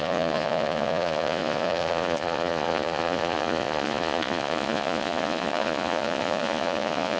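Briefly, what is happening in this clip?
Baldwin diesel switcher locomotive running steadily as it rolls slowly past close by, its engine drone and the rumble of the moving locomotive blended into one even sound.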